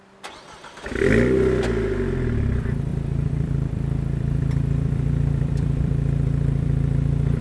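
A 2019 Alpine A110's 1.8-litre turbocharged four-cylinder engine, fitted with the optional sport exhaust, starting up. A click and a brief crank come about half a second in, then the engine catches with a loud flare of revs that falls away over a second or two and settles into a steady idle.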